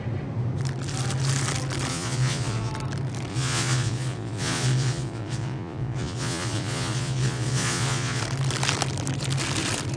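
Plastic grocery packaging crinkling and rustling in repeated bursts as it is handled, over a steady low hum.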